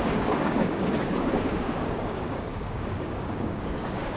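Steady surf washing against the rocks of a stone jetty, with wind noise on the microphone.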